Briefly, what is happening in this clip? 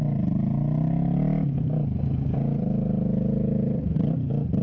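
Yamaha MT-03's 321 cc parallel-twin engine running through a straight pipe with no silencer while riding.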